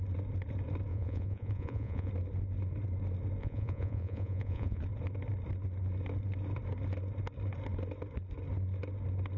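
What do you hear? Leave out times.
Steady loud rumble of wind and road vibration on a seat-post-mounted GoPro Hero 2 as a bicycle rolls along a concrete sidewalk, with frequent small knocks and rattles.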